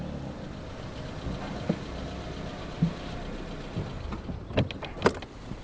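Steady low background of a parked car with a few sharp clicks from its door and keys, the loudest two near the end as the driver's door is unlatched and swung open.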